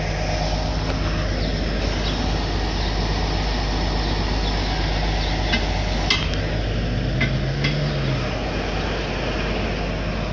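Heavy-duty tow truck's diesel engine running steadily, with a few sharp metallic clicks around the middle and a brief low tone that rises and falls about seven and a half seconds in.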